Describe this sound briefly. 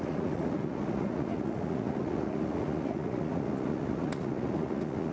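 Airliner cabin noise in flight: a steady, even rumble and rush of engines and airflow, with a few faint clicks.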